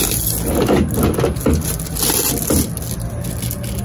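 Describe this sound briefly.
Plastic wrapping on a new clear headlight assembly crinkling and tearing in irregular bursts as it is handled and unwrapped, with occasional knocks of the plastic housing.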